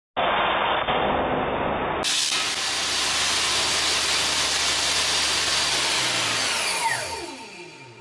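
Table saw running, duller for about the first two seconds and then brighter; about seven seconds in the motor is switched off and the blade spins down with a falling whine that fades away.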